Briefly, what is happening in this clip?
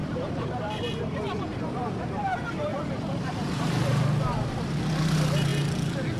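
Busy street noise: several people's voices talking and calling at a distance over motorcycle engines running past.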